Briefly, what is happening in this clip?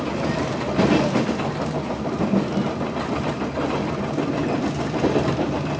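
Meitetsu 3400 series electric train running, its wheels clacking over rail joints.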